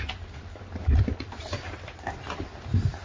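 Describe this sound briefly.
24-day-old puppies tearing at and chewing raw meat in plastic crates: faint, irregular clicks and smacks.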